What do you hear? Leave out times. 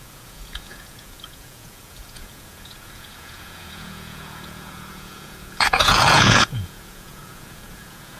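Water splashing as a hand landing net is scooped through shallow pond water.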